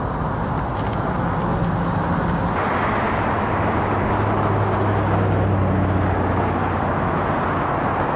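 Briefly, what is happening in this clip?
Road traffic: cars and SUVs driving past on a multi-lane boulevard, a steady rush of tyre and engine noise.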